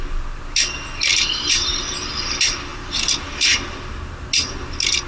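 Irregular metallic clicks and clinks, about a dozen in all, quiet and high-pitched, a few ringing briefly, like small metal tools tapping together.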